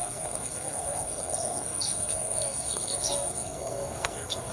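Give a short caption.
Natural outdoor ambience of small birds chirping over a steady high insect buzz.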